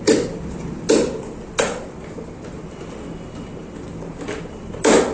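Screwdriver turning the screws of a screw terminal block to clamp red and black wires: scattered short, sharp ticks and clicks, with two louder knocks near the end.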